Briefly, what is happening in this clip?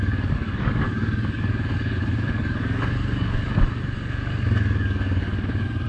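Suzuki King Quad 750 ATV's single-cylinder engine running at trail speed, its pitch shifting a little with the throttle.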